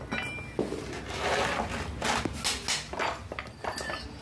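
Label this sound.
hammer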